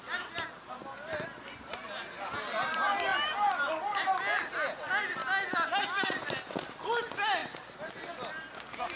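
Several voices shouting and calling over each other during a football match, growing louder and denser about two and a half seconds in, with a few sharp thuds in the middle.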